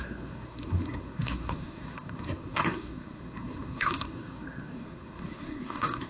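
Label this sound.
slime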